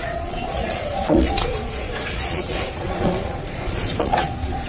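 Mango leaves rustling and their stems snapping as they are picked off a branch by hand, with one sharp snap about a second in and a smaller one near the end.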